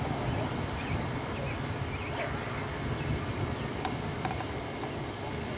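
Open-air ambience at a youth soccer field: a steady low rumble with faint distant calls, and a single sharp tap about four seconds in.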